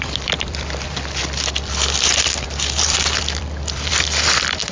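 River gravel clacking and scraping as a hand shifts wet stones: a few sharp clacks about half a second in, then longer rustling scrapes around two seconds and again near the end.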